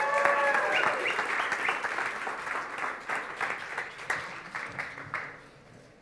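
Audience applauding, the clapping thinning out and dying away about five and a half seconds in.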